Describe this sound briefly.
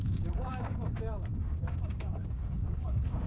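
Steady low rumble of wind buffeting the microphone in an open field.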